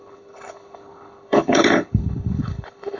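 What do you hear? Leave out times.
Light metal clicks of an adjustable wrench on a brass nut in a lamp's die-cast zinc top.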